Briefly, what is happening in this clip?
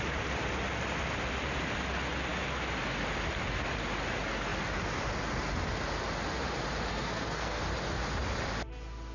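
Fast mountain river rushing over boulders in rapids, a steady rush of water.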